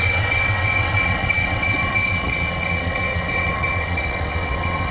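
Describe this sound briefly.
EMD SD40 diesel-electric locomotive running as it moves past close by: a steady, loud low engine rumble with a steady high whine over it.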